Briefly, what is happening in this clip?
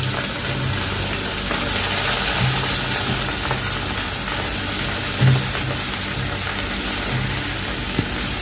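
Sliced onions, garlic and ginger frying in hot oil in a deep metal pan, a steady sizzle that starts sharply as they hit the oil.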